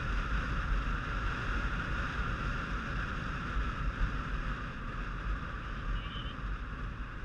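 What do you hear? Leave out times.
Wind rushing over a helmet-mounted camera on a moving motorcycle, over the steady low rumble of the engine and road.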